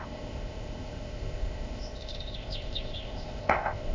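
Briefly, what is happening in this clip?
Silicone spatula stirring an egg into creamed butter in a glass bowl: soft wet squelching with occasional knocks of the spatula against the glass.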